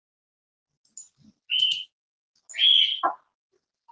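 A bird chirping: two short, high calls about a second apart, the second one louder.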